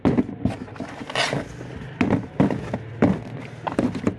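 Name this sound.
bottles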